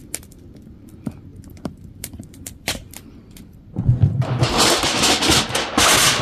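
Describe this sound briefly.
Food-preparation handling noise: scattered clicks and knocks.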